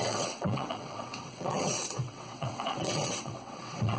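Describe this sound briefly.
Open-end wrench turning an internal pipe wrench to unscrew a 3/4-inch threaded pipe nipple from a fitting.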